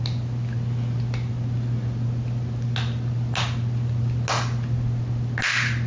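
Plastic casing of a C7 Corvette key fob clicking as its two halves are pressed back together: a faint click near the start, then four sharp snaps in the second half, each louder than the last.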